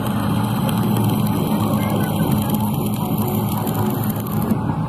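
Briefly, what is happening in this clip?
Stick (arc) welding on a steel frame: the continuous crackle and hiss of the electrode arc, starting and stopping between welds, over a steady low hum.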